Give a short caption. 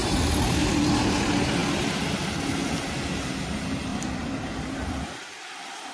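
Diesel bus engines running at the kerbside.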